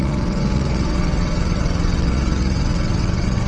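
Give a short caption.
Hustler Trimstar walk-behind mower's engine running steadily just after starting.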